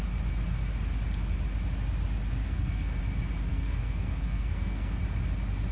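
Large diesel engine of a Caterpillar off-highway haul truck idling: a steady low rumble with a faint high whine over it.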